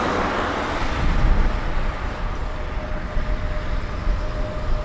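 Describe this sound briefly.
An electric locomotive hauling a freight train of tank wagons approaches with a steady hum and rumble. A road vehicle passes on the road alongside.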